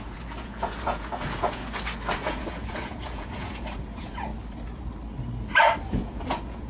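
Two-week-old puppies squeaking and whimpering faintly as they shift in a pile on a blanket, with one louder short yelp about five and a half seconds in.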